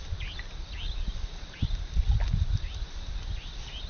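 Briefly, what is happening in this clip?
Swamp ambience at dusk: a steady high-pitched insect drone and repeated short falling chirps, over a low rumble of wind on the microphone.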